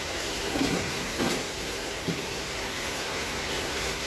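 Newspaper rustling and crinkling as it is folded by hand around a lobster, with three short crackles in the first half, over a steady background hiss.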